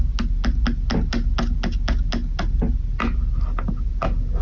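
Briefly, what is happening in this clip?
Light clicks and taps of small plastic Littlest Pet Shop figurines being handled and tapped on a tabletop.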